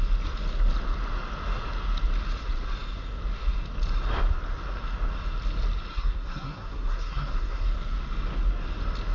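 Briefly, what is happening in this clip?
Wind buffeting an action camera's microphone at water level, over the wash of small breaking waves and water sloshing against a surfboard.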